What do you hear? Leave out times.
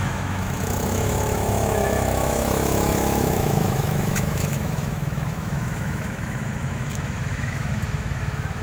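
Road traffic with a steady low engine rumble.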